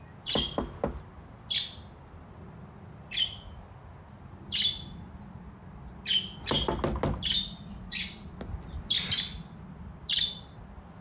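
Knocking on a door: three knocks about half a second in, then a quicker run of about five knocks later. Birds chirp in short, high calls every second or so throughout.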